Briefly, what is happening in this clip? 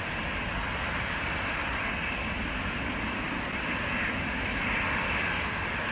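Twin GE90 jet engines of a Boeing 777-300ER running steadily while the airliner rolls slowly on the runway.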